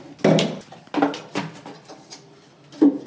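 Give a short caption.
A wooden cabinet door being handled and fitted against a wall cabinet: a brief scrape and a longer rubbing slide.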